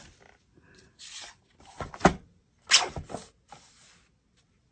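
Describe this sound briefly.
A Fiskars paper trimmer and a piece of card stock being handled on a craft table: a few short scrapes and clicks of plastic and paper.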